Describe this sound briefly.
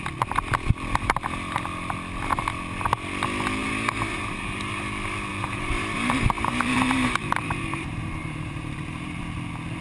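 Yamaha YZ450F dirt bike's single-cylinder four-stroke engine running under way, its pitch rising and falling as the rider works the throttle.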